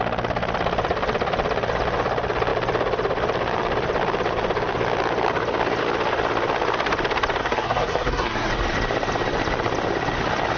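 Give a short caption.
Mil Mi-17 helicopter flying low and hovering close by, with steady rotor and twin-turbine engine noise.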